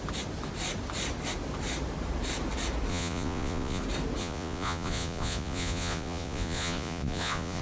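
Graphite pencil sketching on paper: faint, quick scratchy strokes, about two or three a second.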